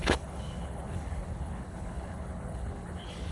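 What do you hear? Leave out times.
Outdoor ambience: a steady low rumble.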